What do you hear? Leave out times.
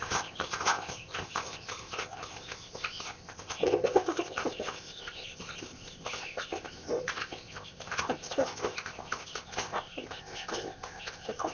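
Chickens pecking feed from a shallow metal tray, their beaks tapping rapidly on the metal, with a few low clucks now and then.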